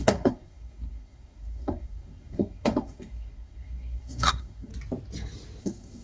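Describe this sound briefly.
Hands working an old rubber windshield seal free from the pillar of a 1977 VW Bus: a handful of short, faint taps and rubs.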